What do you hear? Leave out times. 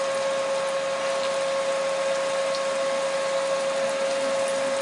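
Pakoras deep-frying in hot oil in a kadhai: a steady sizzle with a few small crackles, over a steady hum from the electric cooktop.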